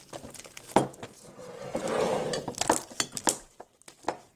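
Hands squeezing and pulling a large mass of sticky homemade slime, with sharp snaps and clicks, the loudest about a second in, and a softer squishing stretch in the middle.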